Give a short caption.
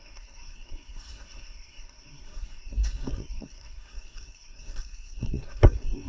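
Crickets chirring steadily in a night-time chorus at two high pitches.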